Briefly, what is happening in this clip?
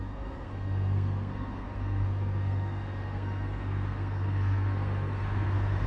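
A car approaching slowly, its engine and tyre noise growing louder over a low steady hum.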